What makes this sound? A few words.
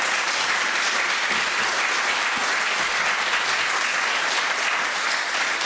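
audience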